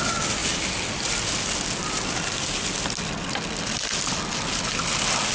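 Plastic-gloved hands pulling apart stir-fried seafood in its sauce: a few short sharp cracks and crinkles, the loudest a pair about four seconds in, over a faint steady hiss.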